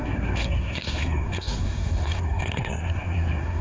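A low steady hum with a few scattered light clicks and rustles, like handling noise; the router spindle is not running.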